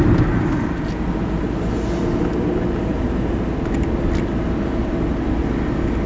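Steady low rumble of a car's engine and tyres on the road, heard from inside the cabin while driving, with a faint steady hum.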